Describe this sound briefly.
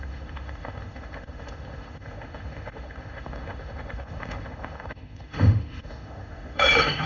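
Kimchi stew simmering in an enamel pot with a faint bubbling crackle.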